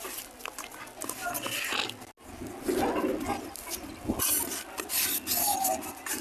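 Wet red clay being scraped up and pressed together by hand in a steel plate: faint squishing and scraping, broken by a few sharp ticks of fingers and clay against the metal.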